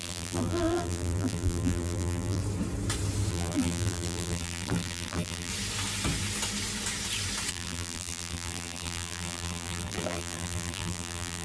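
Frying pan sizzling on a lit gas stove while a wooden spatula stirs in the pan. Several sharp knocks against the pan come in the second half as eggs are cracked into it.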